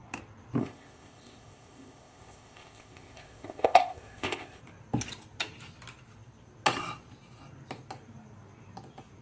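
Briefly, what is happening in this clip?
Plastic spoon stirring in a plastic tub of glue: irregular clicks and taps of spoon on tub.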